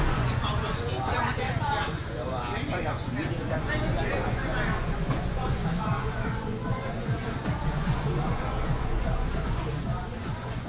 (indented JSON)
{
  "title": "楊梅第二公有市場, Yangmei District - Walk in the market",
  "date": "2017-01-18 12:23:00",
  "description": "Walk in the market",
  "latitude": "24.91",
  "longitude": "121.15",
  "altitude": "179",
  "timezone": "Asia/Taipei"
}